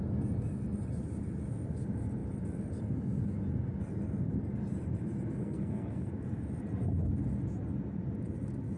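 Steady low rumble of a twin-engine jet airliner climbing overhead, heard from the ground, with a brief louder swell about seven seconds in.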